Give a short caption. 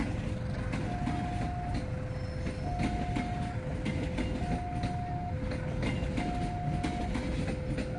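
Diesel-hauled passenger train passing at the level crossing.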